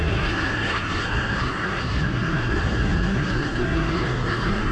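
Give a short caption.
Dirt bike engine revving.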